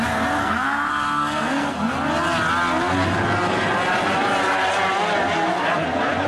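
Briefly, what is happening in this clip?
Several speedway sidecar outfits' engines racing around a dirt oval, revving up and down together as they run through the corners.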